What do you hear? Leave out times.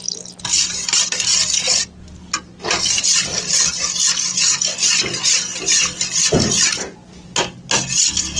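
A metal spoon stirring tapioca pearls and milk in a stainless steel bowl, scraping and clinking against the bowl in quick repeated strokes.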